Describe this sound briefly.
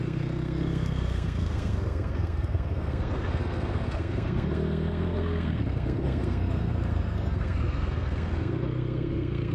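Motorcycle engine running at low speed over a rough dirt track, heard from the rider's seat, its pitch rising and falling with the throttle.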